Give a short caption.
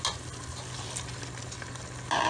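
Metal spoon stirring and scraping minced meat in a stainless steel pot.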